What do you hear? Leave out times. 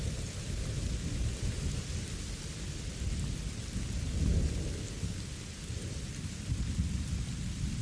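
Thunderstorm with steady rain hissing.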